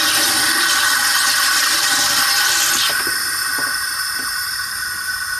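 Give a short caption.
SodaStream Spirit carbonating a bottle of water: carbon dioxide hissing and bubbling into the water while the button on top is held down, surging briefly a couple of times.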